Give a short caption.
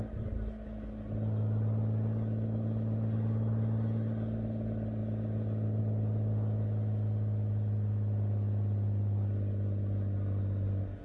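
Exhaust note of a 1971 Opel Commodore A GS's 2.8-litre straight-six, heard right at its twin tailpipes while driving.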